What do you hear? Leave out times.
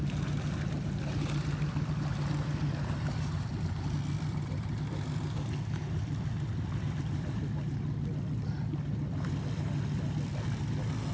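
Boat engine running steadily at a constant pitch, a low drone with water and wash noise over it.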